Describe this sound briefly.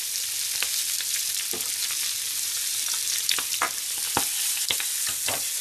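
Chicken livers and onions sizzling steadily in a frying pan.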